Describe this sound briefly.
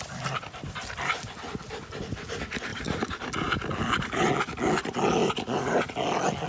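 Two dogs, an American pit bull terrier and a Belgian Malinois mix, panting hard as they play-wrestle and tug on a rope toy.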